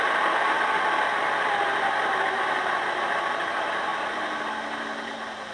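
HO scale model diesel locomotive running, a steady mechanical noise that fades gradually toward the end as power is reduced.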